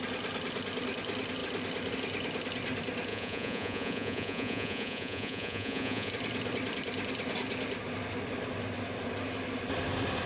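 Diesel injection pump test bench running a rebuilt Zexel six-cylinder inline fuel pump: a steady motor hum with a fast, even mechanical ticking from the pump and its test nozzles as its fuel delivery is measured for calibration.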